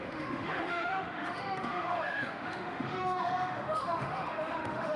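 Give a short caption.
Basketball bouncing on a gymnasium's wooden floor during play, under many overlapping spectators' voices shouting.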